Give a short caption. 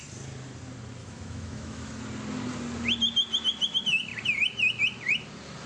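Caged green leafbird (cucak ijo) singing loud phrases of rapid, falling whistled notes.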